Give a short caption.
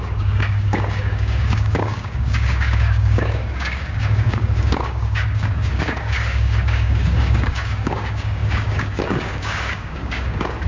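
Tennis rally.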